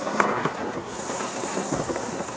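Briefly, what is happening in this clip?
Wind buffeting the microphone on an open boat, with the rush of water around the moving hull.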